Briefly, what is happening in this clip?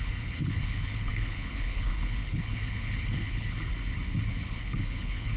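Powerboat engine running steadily while underway, a low drone.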